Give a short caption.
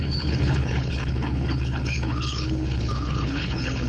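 Mitsubishi Fuso dump truck's diesel engine running steadily while its bed is raised to tip the load.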